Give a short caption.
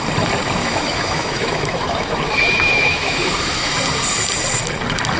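Scuba diver breathing underwater through a regulator.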